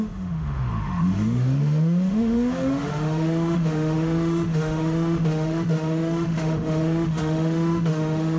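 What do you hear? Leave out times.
Mercedes C280 (W202) engine through its open exhaust, with everything from the catalytic converter back removed, heard from inside the stripped cabin while being driven hard. The revs rise and fall several times in quick succession.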